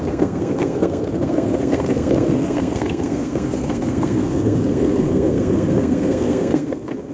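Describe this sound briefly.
Meyer longboard's wheels rolling over cracked asphalt.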